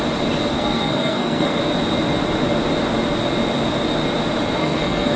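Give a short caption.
Steady mechanical running noise: a constant rumble with a high, even whine over it, unchanging throughout.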